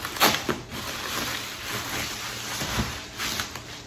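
Plastic bubble wrap crinkling and rustling as it is handled and pulled open, with sharper crackles loudest about half a second in.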